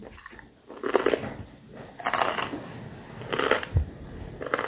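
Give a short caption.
A person biting and chewing a whole dried black scorpion.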